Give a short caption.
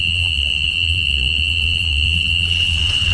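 Night insect chorus: a steady, unbroken high-pitched trill, with a low rumble underneath.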